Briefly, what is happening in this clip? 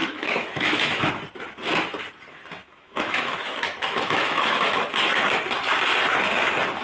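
Cookie packaging crinkling and rustling as it is handled and torn open.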